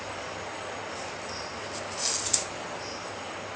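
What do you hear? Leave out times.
Steady high-pitched insect chirring, likely crickets.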